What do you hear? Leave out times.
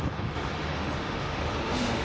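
Steady road-vehicle noise.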